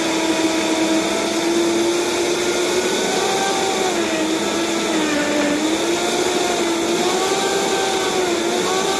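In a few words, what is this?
blender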